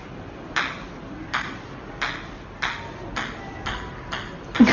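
A ping-pong ball bouncing on a tiled floor: about eight sharp, ringing ticks, coming closer together as the bounces shorten.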